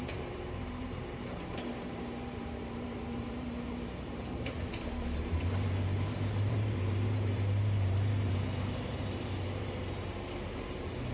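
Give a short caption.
Airbus A380 four-engine jet airliner flying overhead, a continuous low rumble with steady low tones.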